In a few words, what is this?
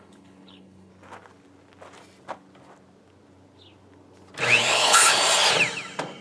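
miter saw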